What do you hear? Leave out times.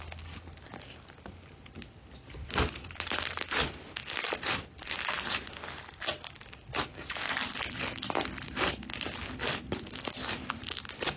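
Hands squeezing, folding and stretching a large lump of glossy slime: sticky crackling and tearing sounds as it is pressed and pulled apart, coming in irregular bursts with short pauses between handlings.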